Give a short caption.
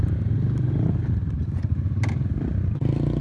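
Motorcycle engine running steadily while riding along, loud and close, with a few short knocks over it.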